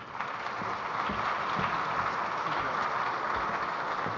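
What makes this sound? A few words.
applause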